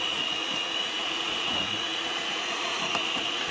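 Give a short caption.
Handheld electric mixer running steadily with a high motor whine, its twin beaters whisking cream and condensed milk in a glass bowl; the cream is still very stiff from the freezer.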